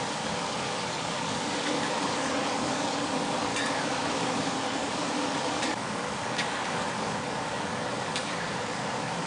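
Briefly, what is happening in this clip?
Battered mushroom pieces deep-frying in a wok of hot oil: a steady sizzle and bubbling, with a metal spatula stirring and now and then clicking against the wok.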